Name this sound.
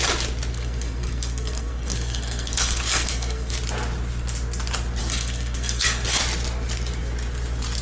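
foil wrapper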